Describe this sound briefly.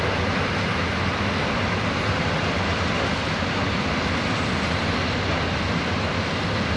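Freight train of double-deck car-carrier wagons rolling past, a steady, even rumble and rush of steel wheels on the rails.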